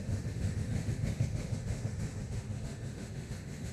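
Express passenger train's coaches and parcel vans rolling past at speed: a steady rumble of steel wheels on rail with a rapid clatter as the wheels cross the rail joints.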